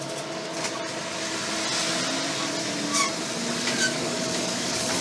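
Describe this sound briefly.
City transit bus heard from inside the cabin, its engine running steadily.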